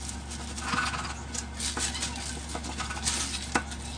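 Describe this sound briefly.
Kitchen knife slicing an onion on a wooden cutting board.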